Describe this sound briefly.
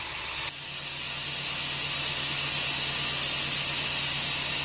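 Steady hiss of compressed air in the Russell snow plow's air system as its reservoirs are pumped back up to pressure, over a steady low hum.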